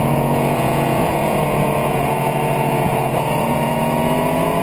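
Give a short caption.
Onboard sound of a Honda sportbike's inline-four engine at speed on a race track, over heavy wind rush.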